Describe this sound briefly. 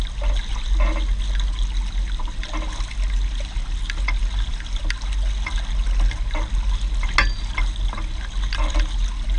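Lake water sloshing and splashing along a Hobie 16 catamaran hull under sail, over a steady low rumble.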